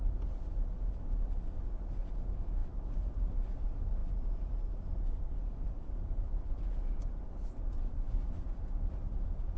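Steady low rumble of road and engine noise inside the cab of a 2022 Nissan Frontier Pro-4X cruising at a constant speed.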